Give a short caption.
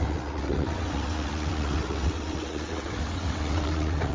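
Fishing boat's engine running with a steady low drone, over a hiss of sea water.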